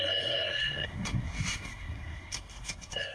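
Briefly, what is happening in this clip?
Steel hand shovel digging into stony, snow-covered soil.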